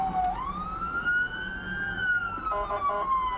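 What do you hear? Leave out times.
Police car siren wailing: one slow sweep up in pitch and a long glide back down, over road and engine rumble.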